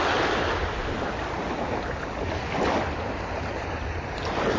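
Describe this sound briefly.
Small sea waves washing and lapping in shallow water at the shore, with wind on the microphone.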